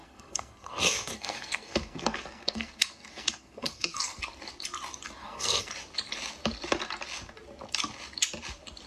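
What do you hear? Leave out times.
Close-miked eating of pickled mud snails: irregular sucking, biting and crunching, with small clicks of a metal spoon against the jar.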